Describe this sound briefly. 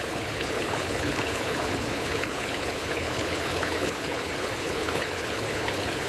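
Heavy rain falling steadily on a metal roof, a dense even patter with no let-up.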